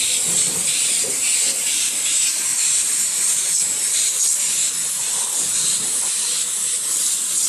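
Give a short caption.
Gravity-feed compressed-air spray gun hissing steadily as it sprays clear coat.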